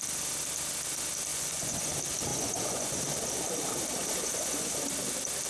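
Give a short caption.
Scuba diver breathing through a regulator underwater.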